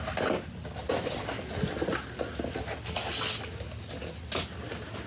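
Gift boxes and packaging being handled: a few light knocks and taps as items are set down and picked up, with a short rustle of packaging in the middle.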